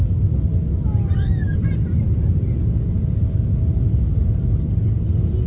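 Steady, loud low rumble inside the cabin of a Boeing 777-300ER climbing out just after takeoff: its GE90 engines at takeoff thrust and the rush of air over the fuselage. A faint high wavering sound rises briefly about a second in.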